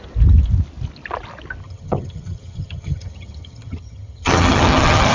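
Swift canoe being paddled, with low knocks and sloshing of water at the hull, then after a short break a loud, even rushing scrape near the end as the hull comes up onto a sandy beach.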